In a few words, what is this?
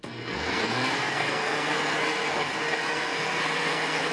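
blender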